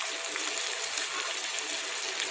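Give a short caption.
Spice-and-flour-coated cauliflower florets deep-frying in hot oil, giving a steady, even sizzle.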